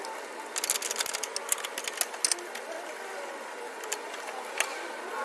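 Light metallic clicks and rattles of a Toyota Fortuner's hood latch assembly being handled and worked loose by hand, in quick clusters about half a second in and around one and a half seconds in, with one more click near the end.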